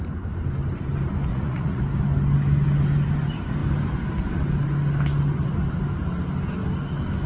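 A motor engine running nearby: a low, steady hum that swells twice.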